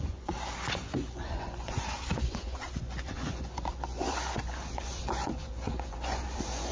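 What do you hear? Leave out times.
Snow crunching and scraping as a gloved hand digs through deep snow piled on a car's windshield, with irregular sharp crunches and clicks over a steady low rumble.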